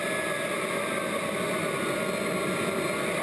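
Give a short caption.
Radio-controlled model Rafale jet's power unit running steadily, heard through a camera mounted on the model.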